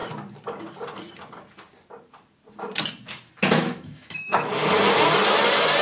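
A few irregular metal clinks and knocks from the lathe's chuck and tooling, then about three-quarters of the way in the metal lathe is started and runs steadily with its spindle and chuck spinning.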